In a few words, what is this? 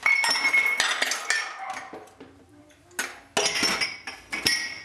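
dishes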